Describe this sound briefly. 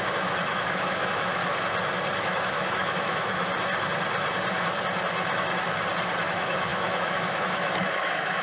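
Drill press running with a piloted counterbore cutting a recess for a ball-bearing race into a steel bracket.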